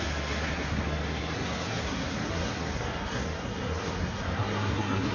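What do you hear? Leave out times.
Low, steady drone of road traffic, with a hiss of wind over it.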